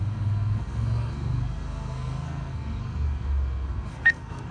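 Low rumble of street traffic, with a short click and beep about four seconds in as an ATM button is pressed.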